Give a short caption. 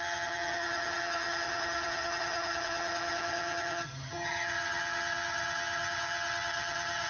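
CoroMill 390 indexable end mill with size 07 inserts cutting steel in a CNC machining centre: a steady, high multi-tone whine.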